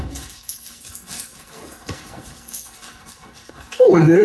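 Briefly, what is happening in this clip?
A pet dog vocalising.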